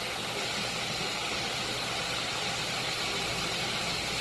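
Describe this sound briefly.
Mustard-battered chicken wings frying in hot oil in a cast-iron skillet, a steady sizzle.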